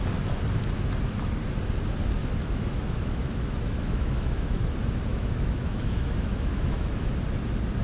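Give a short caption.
Steady low rumbling room noise of a large indoor pool hall, even throughout with no distinct events.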